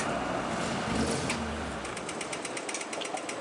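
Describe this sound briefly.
Suburban electric train running past on the tracks: a steady rumble with rapid clicking and clattering of wheels over rail joints.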